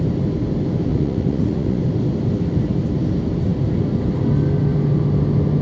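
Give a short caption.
Airbus A319 cabin noise in descent: the steady roar of engines and airflow heard from a window seat over the wing.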